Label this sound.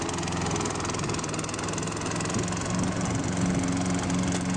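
lawn mower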